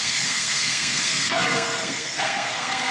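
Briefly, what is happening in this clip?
Machinery of an automatic LPG cylinder filling line running steadily.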